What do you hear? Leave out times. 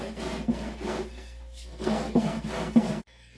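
Ears of fresh green corn being grated by hand on a metal grater: quick rasping strokes.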